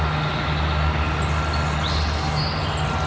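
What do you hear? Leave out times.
Steady low rumble of distant road traffic, with a few short bird chirps now and then.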